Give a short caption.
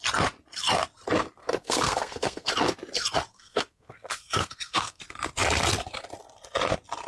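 Crushed ice being chewed close to the microphone.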